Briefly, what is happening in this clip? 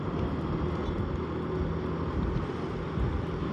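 Motorcycle riding noise at road speed: wind rushing over the microphone and the bike's engine running steadily, with surrounding highway traffic.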